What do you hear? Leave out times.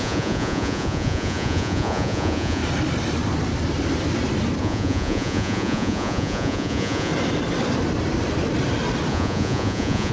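CSX double-stack intermodal freight train's loaded container well cars passing close by: a steady loud rumble and rattle of wheels on rail.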